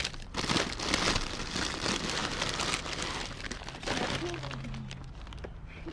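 Rustling and crinkling of bags and packaging being rummaged through and handled, with scattered knocks, thinning out about halfway through.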